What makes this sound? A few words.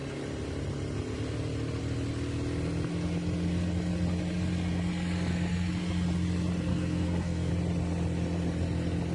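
ATV engine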